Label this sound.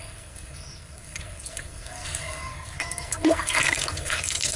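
rooster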